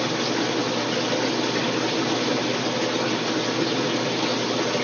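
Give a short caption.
Steady running water from a saltwater aquarium's circulation system, an even rushing and trickling with no breaks.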